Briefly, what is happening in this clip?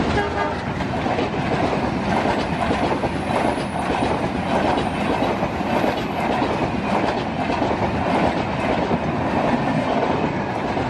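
An express passenger train hauled by a WDP-3A diesel locomotive rushes past at speed.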